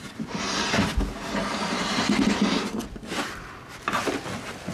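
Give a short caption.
Handling noise on a wooden console radio cabinet: irregular knocks and clicks.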